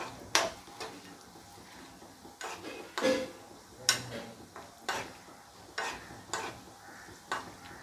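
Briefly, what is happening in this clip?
Cashews frying in ghee in a pan, stirred with a spatula: irregular scrapes and taps of the spatula against the pan over a faint sizzle.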